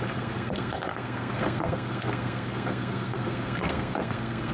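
Clicks and knocks of a stock plastic intake manifold and its rubber hose lines being handled and unclipped on a workbench: a few sharp taps about a second in and two louder knocks near the end, over a steady low hum.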